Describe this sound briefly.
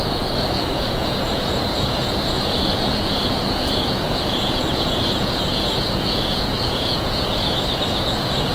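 Night insects chirping in a steady, pulsing chorus.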